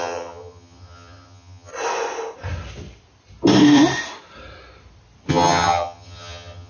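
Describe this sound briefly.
A man breathing hard through a set of false-grip ring pulls.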